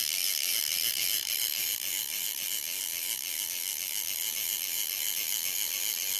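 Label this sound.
fishing reel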